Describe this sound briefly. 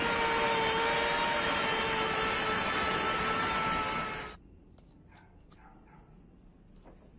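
Electric woodworking power tool running with a steady high whine over dense cutting noise.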